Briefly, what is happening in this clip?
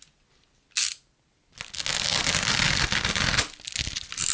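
Clear plastic bag wrapping being pulled apart and torn open by hand.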